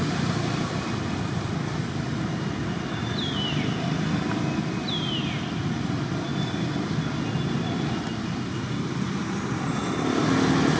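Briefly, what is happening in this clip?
Steady low rumble of motor traffic that swells and fades as vehicles pass. Faint high chirps sound over it.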